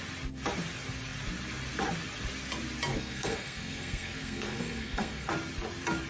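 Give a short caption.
Squid adobo sizzling in a pan while a wooden spatula stirs it, with irregular knocks and scrapes of the spatula against the pan; the sauce is being cooked down until the liquid is gone.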